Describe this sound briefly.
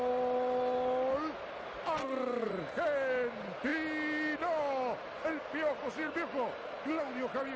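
Spanish-language football commentator's drawn-out goal call.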